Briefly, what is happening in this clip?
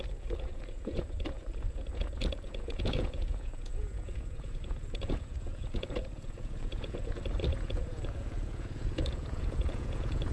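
Folding bike ridden over a rough dirt track: a low rumble of wind and ground noise, with many clicks and rattles from the bike jolting over bumps.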